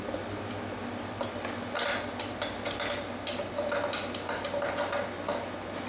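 Scattered light clicks and clinks of metal parts being handled and fitted as a sleeve goes back into a Comet P40 diaphragm pump's housing, with the loudest knock about one and a half seconds in.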